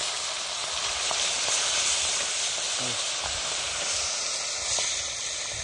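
Fish deep-frying in a pot of hot oil: a steady sizzling hiss with occasional small pops.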